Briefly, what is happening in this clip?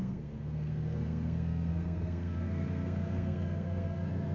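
1977 Peterbilt 359's diesel engine pulling the truck along, heard from inside the cab.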